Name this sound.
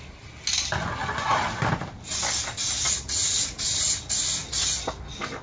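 spray can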